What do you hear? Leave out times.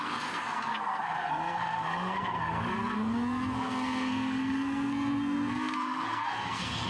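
Drift cars sliding on a track: engines revving up and down as the throttle is worked, over steady tyre noise.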